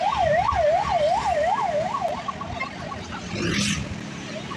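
A fast-warbling siren, its pitch rising and falling about three times a second. It is loud for the first two seconds, then drops away and comes back faintly near the end, over road traffic rumble. A short hiss sounds about four seconds in.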